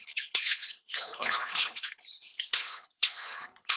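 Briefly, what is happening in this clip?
A metal ladle stirring thin curry gravy in a metal pot: repeated sloshing swishes, with a few sharp clinks of the ladle against the pot.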